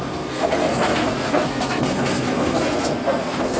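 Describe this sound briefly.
Sagano Scenic Railway sightseeing train running along the track, heard from inside a carriage: a steady rumble of wheels on rails with scattered clicks over the rail joints.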